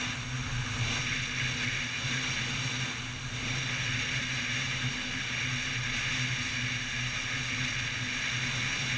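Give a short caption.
Honda XL600V Transalp's V-twin engine running steadily at a cruise on the open road.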